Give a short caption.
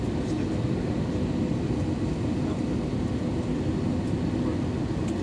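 Steady low rumble of cabin noise inside an Airbus A320 descending on approach: engine and airflow noise with a faint steady hum.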